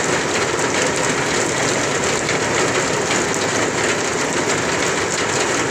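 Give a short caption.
Steady rain falling, a dense patter of drops on surfaces.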